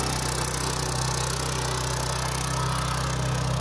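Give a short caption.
Walk-behind power tiller's small engine running steadily under load as its rotary tines work through the soil.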